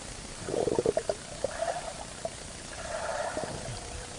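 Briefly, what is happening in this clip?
Pool water heard through a submerged camera.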